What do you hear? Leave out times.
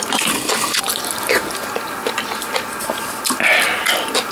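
A spoon scraping and clinking repeatedly against a black stew pot, scooping up the last of the doenjang stew, with chewing in between.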